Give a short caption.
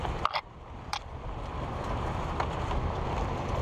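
A vehicle driving on a rocky dirt track, heard as a steady rumble of wind buffeting a side-mounted camera and tyres on gravel.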